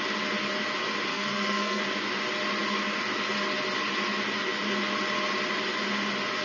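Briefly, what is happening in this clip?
Steady machine hum with hiss, several fixed tones over an even noise, one low tone pulsing gently; it does not change at all.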